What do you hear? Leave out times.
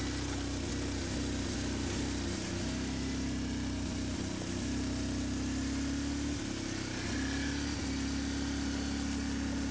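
ATV engines running at low speed: the Can-Am Outlander carrying the camera, with a Yamaha Grizzly just ahead.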